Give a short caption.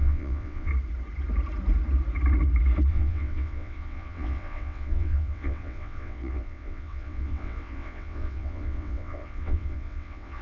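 Water rushing along the hull of a sailboat moving under sail, over a heavy, fluctuating wind rumble on the microphone, with a few small knocks scattered through.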